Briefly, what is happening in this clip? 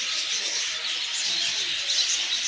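Dense, steady chorus of many small birds chirping and twittering, a busy high-pitched fizz of overlapping chirps with no single call standing out.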